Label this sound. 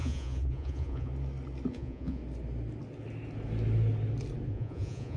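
eating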